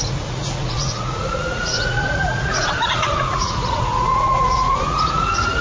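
Distant emergency-vehicle siren in a slow wail, its pitch rising, falling about three and a half seconds in, then rising again. Faint short high chirps repeat about twice a second underneath.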